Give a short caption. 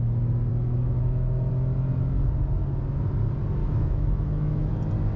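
In-cabin sound of a Ford EcoSport's 1.5-litre Dragon three-cylinder petrol engine pulling under steady acceleration, its note rising slowly.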